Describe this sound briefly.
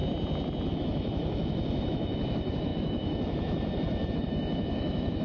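CH-47 Chinook helicopter heard from on board, its twin turboshaft engines and rotors running steadily in flight.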